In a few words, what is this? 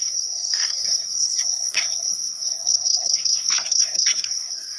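insects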